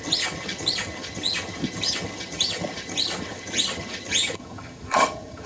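BMW GS motorcycle's suspension squeaking as a rider bounces on it: short faint squeaks, each rising in pitch, a little under two a second. About five seconds in, a single loud sharp click with a brief ringing tone.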